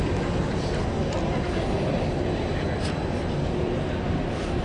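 Downtown street ambience picked up by a walking GoPro: a steady low rumble of city noise, with a faint click about three seconds in.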